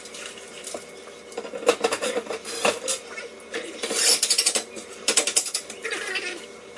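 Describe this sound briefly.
Rapid ratcheting clicks in several short bursts, from a ratcheting hand tool being worked while a range hood insert is fastened in place.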